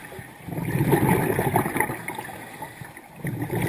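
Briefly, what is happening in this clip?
A scuba diver breathing through a regulator underwater.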